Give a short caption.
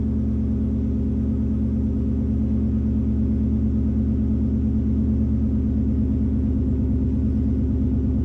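The 2005 Chevy Silverado 2500HD's 6.0L V8 idles steadily. Its exhaust, with Magnaflow hi-flow cats, 3-inch H-piped true duals and Flowmaster Super 44 mufflers, is heard from inside the cab.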